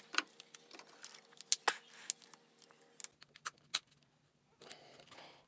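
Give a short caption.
Handling noise from a cone air filter and a rubber intake adapter with a metal hose clip being fitted together.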